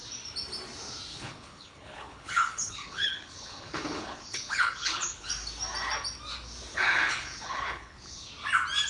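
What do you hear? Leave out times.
Pygmy marmosets calling.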